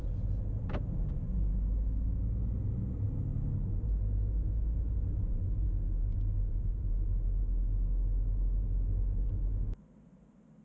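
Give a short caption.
BMW 118d's four-cylinder diesel engine heard from inside the cabin: a few clicks.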